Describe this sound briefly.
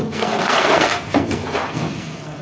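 Steel trowel scraping plaster across a brick wall.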